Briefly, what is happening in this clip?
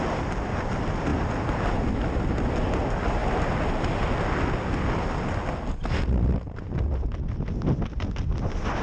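Loud wind buffeting the camera's microphone during a tandem parachute descent under an open canopy: a constant rushing roar full of crackling pops, surging unevenly.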